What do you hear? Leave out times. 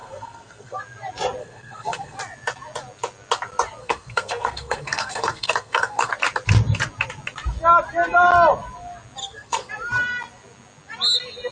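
Voices calling and shouting across a soccer field during a match.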